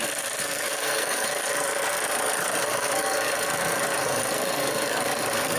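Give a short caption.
2014 Mazda 3 switched on, heard from inside the cabin.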